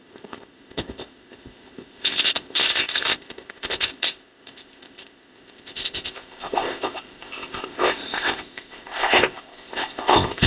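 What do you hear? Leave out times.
Scattered handling noises: short scraping, rustling and knocking sounds in irregular clusters with pauses, as an angle grinder and a rubber inner tube are handled, over a faint steady low hum.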